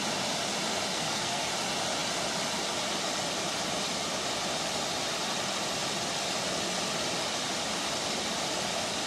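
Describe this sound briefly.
Small forest mountain brook rushing steadily, its water splashing over a low weir and running down across stones.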